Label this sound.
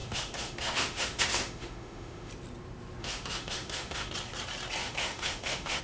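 sandpaper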